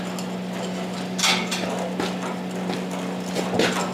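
Manual pallet jack moving a heavy steel forge-press base across a concrete floor, with a few irregular clunks and knocks from the jack and its load, the loudest about a second in. A steady low hum runs underneath.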